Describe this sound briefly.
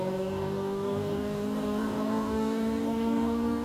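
Hillman Avenger's four-cylinder engine under hard acceleration, heard from inside the racing car.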